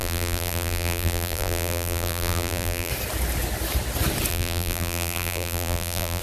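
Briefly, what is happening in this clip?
Wind rumbling on a phone microphone outdoors, a steady low buffeting, with a few light clicks along the way.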